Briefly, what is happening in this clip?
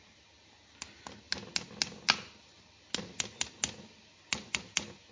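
Light hammer taps driving a new oil seal into the bore of a diesel injection pump's automatic timer.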